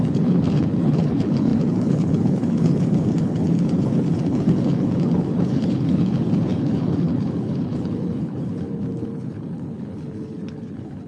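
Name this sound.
jet engine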